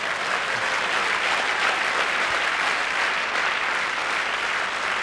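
Audience applauding: many people clapping at once in a dense, steady wash of claps.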